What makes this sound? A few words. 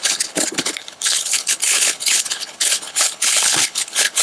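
bubble wrap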